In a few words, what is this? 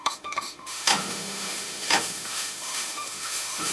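frying egg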